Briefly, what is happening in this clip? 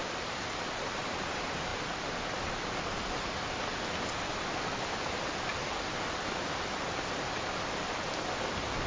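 Steady rain falling, a constant hiss of drops.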